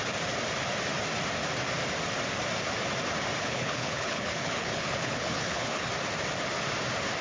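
Rushing water of a fast, rocky stream running high, pouring over boulders in small white-water cascades: a steady, unbroken rush.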